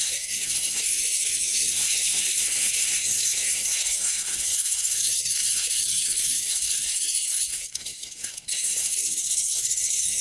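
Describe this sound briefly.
Small electric concrete mixer running, its motor humming while the drum is tipped and knocked to empty out the bonding slurry.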